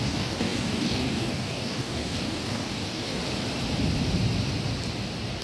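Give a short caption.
Vehicles driving through a flooded street, their tyres ploughing through standing water and throwing up spray, over a steady rushing hiss of rain and water.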